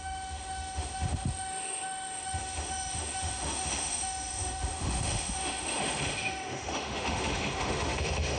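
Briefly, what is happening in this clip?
Japanese level-crossing warning bell ringing steadily as an Echizen Railway train passes. The train's rumble builds.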